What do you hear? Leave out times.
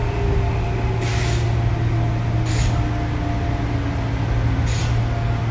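Odakyu 8000 series chopper-controlled electric train running.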